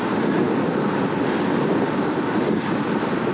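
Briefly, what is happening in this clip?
Steady rush of wind over the microphone, mixed with the rolling noise of a road bicycle's tyres on asphalt at about 40 km/h.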